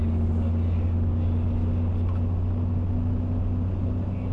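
Vehicle engine droning steadily while driving along a road, a constant low hum with road and wind noise.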